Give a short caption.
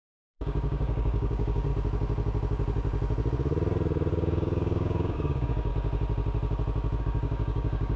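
Yamaha R3 parallel-twin motorcycle engine idling with an even pulse.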